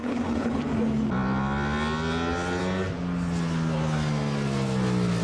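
Racing motorcycle engine at high revs going along the track: its note climbs, drops sharply at a gear change about two and a half seconds in, then slowly falls.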